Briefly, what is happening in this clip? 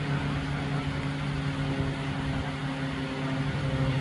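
A motor vehicle's engine running with a steady low hum, growing gradually louder.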